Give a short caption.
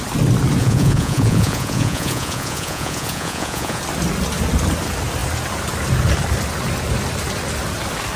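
Steady rain falling on wet concrete and fabric-covered ground.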